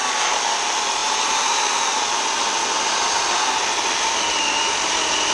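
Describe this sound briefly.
Portland 14-inch 9-amp electric chainsaw running while it cuts through a tree limb. It gives a steady motor and chain whine that sags slightly in pitch as it bites into the wood.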